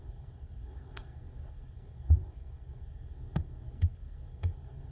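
Handling noise: a few scattered clicks and soft knocks from the phone filming the tablet being held and shifted, over a faint low hum. The loudest is a dull knock a little over two seconds in.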